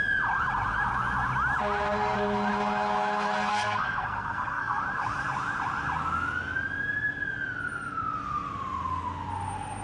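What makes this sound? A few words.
siren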